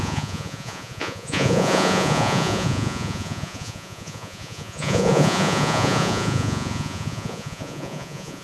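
Honda Vario scooter's fuel-injected single-cylinder engine blipped twice with the air filter removed, each snap of the throttle revving up sharply and then settling back toward idle. The engine keeps running and follows the throttle, which traces the stalling on sudden acceleration to a clogged air filter.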